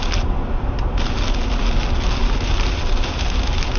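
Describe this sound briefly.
Steady low road rumble and crackling rain hiss inside a 2010 Toyota Camry at highway speed on wet pavement, with rain hitting the windshield and body.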